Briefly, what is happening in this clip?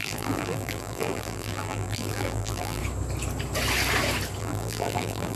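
Wooden spoon rubbing green rice-flour dough against a woven bamboo sieve basket: faint scraping with scattered light clicks of the spoon on the bamboo, over a low steady hum.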